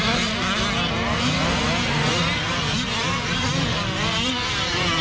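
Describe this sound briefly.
Several 1/5-scale gas RC cars' small two-stroke engines racing, revving up and down over and over, their pitch rising and falling as they speed up and slow down around the track.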